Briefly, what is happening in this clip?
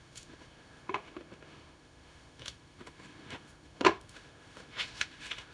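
Tarot cards and their cardboard box being handled and put away: scattered light clicks and taps.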